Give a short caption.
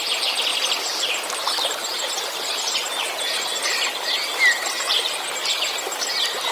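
Nature ambience: many small birds chirping and twittering over the steady rush of running water.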